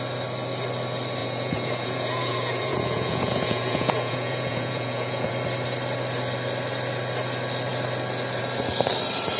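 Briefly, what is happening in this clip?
Steady hum and whir of a FelFil desktop filament extruder and its automatic spool winder running, with a low drone and a few faint steady tones above it.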